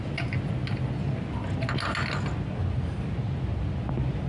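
Metal clicks and rattles of a spark plug wrench on a spark plug as it is unscrewed and drawn out of the air-cooled V-twin's cylinder head of a Benelli Patagonian Eagle. The loudest cluster of clicks comes about one and a half seconds in, over a low steady hum.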